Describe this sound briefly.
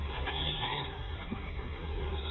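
Barn owls in a nest box giving faint, short squeaky twittering calls while the adult feeds the owlets.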